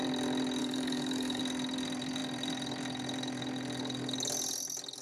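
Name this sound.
lathe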